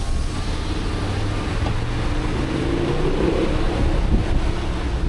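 Wind and road noise rushing in through the open side window of a moving Winnebago Travato camper van, a steady rush over the rumble of the tyres and engine.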